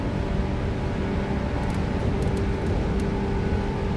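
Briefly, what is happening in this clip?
Running noise inside the motor car of a JR West 115 series electric train, KuMoHa 115-1513: its MT54 DC traction motors hum at a steady pitch over the rumble of the wheels on the rails as the train travels at an even speed.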